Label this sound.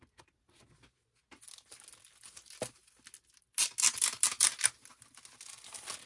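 plastic sleeves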